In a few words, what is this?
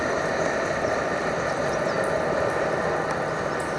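freight train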